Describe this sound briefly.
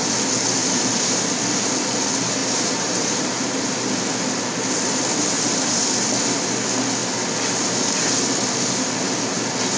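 Diced chicken, onion and garlic sizzling steadily in oil in a nonstick frying pan.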